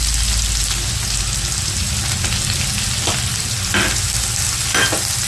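Freshly added chopped onion sizzling steadily in hot mustard oil in a frying pan, stirred with a wooden spatula that knocks against the pan three times in the second half.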